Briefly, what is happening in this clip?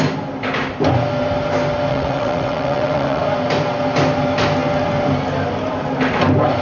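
Metal lathe running, spinning a square metal block in its chuck while a boring bar cuts a bore into the face: a steady machine hum with a held tone. A few sharp knocks break in at irregular intervals.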